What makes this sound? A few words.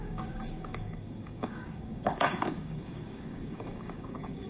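hand tools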